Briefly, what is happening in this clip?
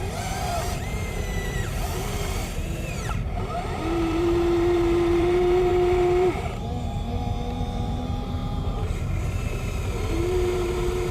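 Electric motors and gears of a Huina 1593 RC excavator whining as the boom, arm and bucket move through the sand. The pitch rises, holds and falls with each movement.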